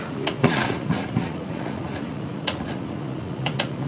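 A few faint, sharp computer mouse clicks, about five, spaced unevenly, with the last two close together near the end.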